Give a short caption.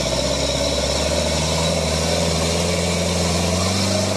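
Off-road vehicle's engine running at held revs, dropping and picking up again a few times.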